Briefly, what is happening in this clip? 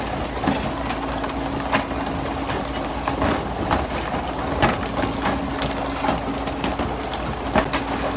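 Tuna being hauled aboard a pole-and-line fishing boat: many irregular sharp knocks and slaps of fish landing and flapping on the deck, over a steady rush of sea water and a faint engine hum.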